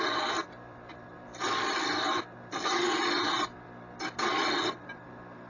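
Grinder working the edge of a steel tractor mower blade in repeated passes. Each pass is about a second of harsh grinding, with short pauses between them, and the grinding stops about four and a half seconds in.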